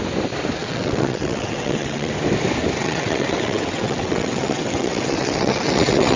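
Small twin-engine propeller plane's engines droning steadily as it takes off and climbs away, growing a little louder near the end.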